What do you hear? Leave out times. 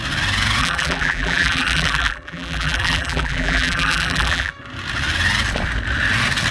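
Toy RC car's electric motor and drivetrain running loud and close, with its tyres on a hard floor.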